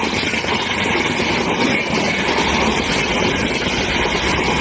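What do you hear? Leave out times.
LHB passenger coaches of an express train rushing past at speed: a loud, steady rush of wheels rolling on rail with a constant high ring.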